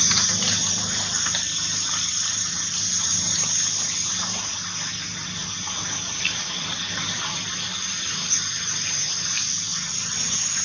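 Insects in the forest buzzing steadily, a high even drone, with a faint low hum beneath and a few faint ticks.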